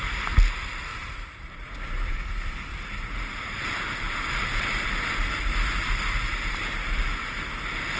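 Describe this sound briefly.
Wind buffeting the camera microphone: a steady rushing hiss over a deep rumble, swelling and easing.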